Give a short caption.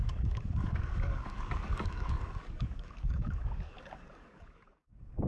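Wind buffeting the microphone, a low rumble.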